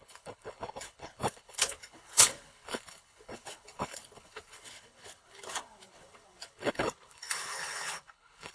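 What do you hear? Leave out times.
Scattered clicks and knocks of metal band hose clamps and hoses being handled and fitted.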